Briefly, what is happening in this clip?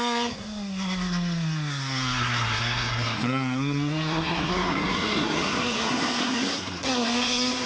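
Alfa Romeo Alfetta GTV race car's modified 3.0-litre V6 running hard on track, its note rising under acceleration and falling as it slows for corners. It comes in several short takes that break off abruptly.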